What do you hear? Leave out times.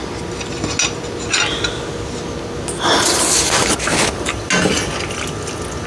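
Cookware being handled: about half a dozen sharp clinks and knocks of a pot lid and a serving spoon against a cast-iron skillet.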